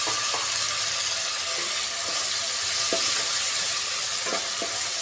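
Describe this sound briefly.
Onion-and-spice masala sizzling in hot oil in a nonstick kadhai, just splashed with water to keep the spices from burning. The sizzle is a steady hiss that eases a little, with a few light scrapes of a wooden spatula stirring it against the pan.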